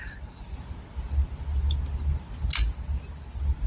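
A quiet pause with a faint low hum, broken by a few small ticks and one sharp, short click about three-quarters of the way through.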